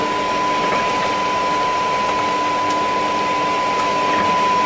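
A steady, single-pitch test tone with hiss from a Hacker Hunter RP38A transistor radio tuned to a tone-modulated FM test signal during alignment. A couple of light clicks from handling the set come near the start and about a second in.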